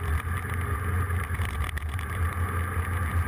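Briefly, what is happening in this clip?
A vehicle driving at steady speed: constant engine and road rumble, with wind on the microphone of a camera mounted on the vehicle.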